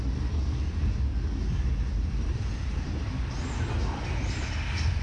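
Caterpillar family steel roller coaster train running along its track: a steady low rumble of wheels on the rails, with brighter, higher sounds coming in about two-thirds of the way through.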